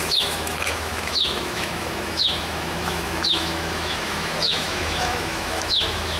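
A bird calling with short, falling chirps, repeated about once a second, six in all.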